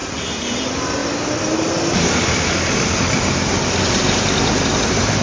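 Road traffic on a city street: a vehicle engine rising in pitch as it speeds up, then, about two seconds in, louder steady traffic noise.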